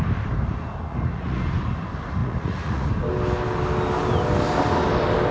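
VIA Rail P42DC diesel locomotive approaching at speed with a low rumble. About three seconds in, its air horn sounds a steady chord, held until just before the end.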